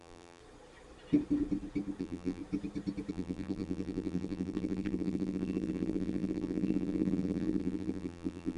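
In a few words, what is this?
engine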